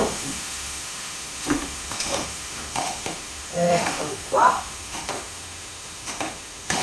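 A pan of tomato and diced eggplant sauce sizzling steadily on a gas stove, with a run of clinks, knocks and scrapes of a metal utensil against the pots. The loudest knocks come just after the start, and more follow irregularly.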